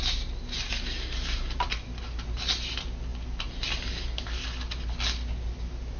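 Pages of a K-pop album's photo book being turned one after another, each turn a short paper swish, irregularly every second or so, over a faint steady low hum.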